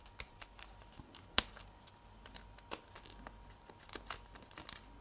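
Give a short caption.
Small metal watchmaking tools clicking and tapping against the parts of a Citizen 8200 watch movement as it is taken apart.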